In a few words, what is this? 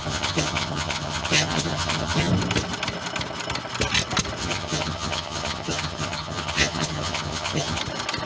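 stationary engine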